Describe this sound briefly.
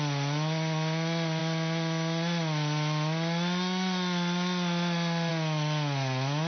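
Husqvarna 555 two-stroke chainsaw with a 24-inch bar running at full throttle, bucking log rounds, its engine pitch wavering as the chain bites.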